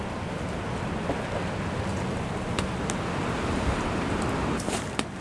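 Heavy storm rain falling steadily, a continuous hiss, with several sharp ticks of drops or knocks close to the microphone in the second half.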